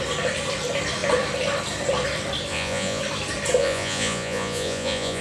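Scissors cutting and handling a sheet of aquarium filter wool: steady rustling with a few louder snips, the loudest near the end.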